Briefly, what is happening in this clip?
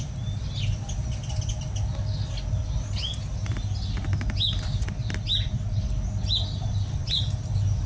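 Small birds chirping.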